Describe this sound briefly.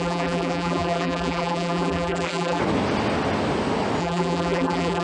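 Steady factory-floor noise as a car creeps slowly onto a roller test stand.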